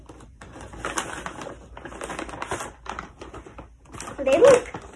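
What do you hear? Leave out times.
Crinkling and rustling of a foil chip bag as a hand rummages inside it for a chip.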